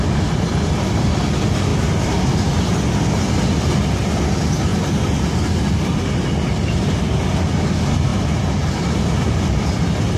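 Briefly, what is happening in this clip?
Freight train's rock hopper cars rolling past, a loud steady run of steel wheels on the rails.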